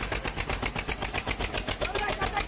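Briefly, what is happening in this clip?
Tractor diesel engines pulling hard against each other at full throttle, including the Eicher 241's single-cylinder diesel, in a rapid, steady chugging exhaust beat.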